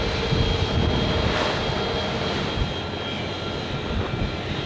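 An engine running steadily, with a few low thumps about a second in.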